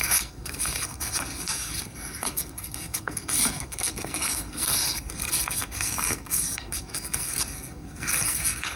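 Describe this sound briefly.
A sheet of origami paper being folded and creased by hand: continuous faint rustling and crinkling, broken by many small sharp crackles and clicks as the folds are pressed and the paper is turned.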